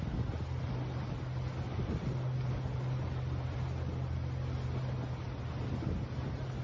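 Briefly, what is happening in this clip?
A small passenger boat's engine drones steadily underway, with water rushing along the hull and wind on the microphone.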